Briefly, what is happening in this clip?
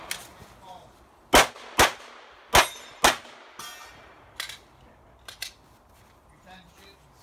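Glock pistol fired in a USPSA stage run.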